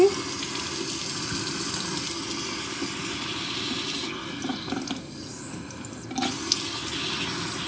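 Bathroom tap running steadily into a sink, with small splashes as someone washes at it. The hiss of the running water dulls for about two seconds midway.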